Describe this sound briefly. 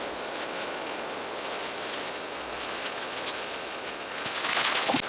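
Footsteps on moss and dry fallen spruce branches.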